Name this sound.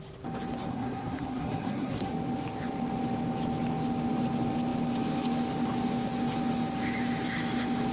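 machine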